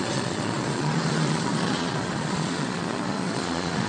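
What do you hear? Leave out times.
Children's mini caterpillar train running steadily, a continuous rumble of its drive and wheels heard from on board.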